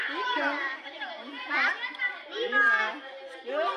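Several children talking and calling out at once, overlapping high-pitched voices with no clear words.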